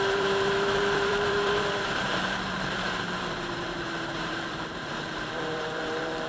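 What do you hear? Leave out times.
Inline-four sport motorcycle engine running at road speed.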